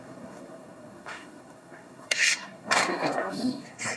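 A metal spoon scraping and scooping fried rice on a plate, in two loud, rough scrapes about two and a half and three seconds in.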